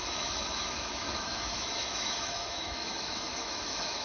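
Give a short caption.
LNER Thompson Class B1 steam locomotive and its coaches rolling slowly into a station, a steady rumble of wheels on rails with a faint high squeal.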